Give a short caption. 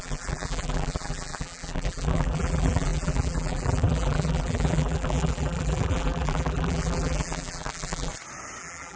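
Automatic arc welder welding a transformer radiator's pipe to its tank.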